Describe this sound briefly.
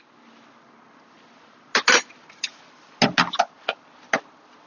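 Kitchen utensils and bowls being handled during baking preparation: about ten short, sharp clicks and knocks at irregular intervals.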